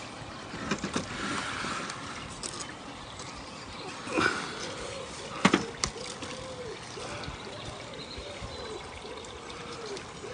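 Rope being hauled up hand over hand to lift a home-made antenna, with handling and rubbing noises and a sharp knock about five and a half seconds in. Through the second half comes a repeated short squeak, about one every half second.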